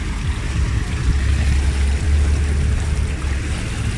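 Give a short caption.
Pool water rushing and trickling steadily at the edge of an outdoor swimming pool, with a low rumble underneath.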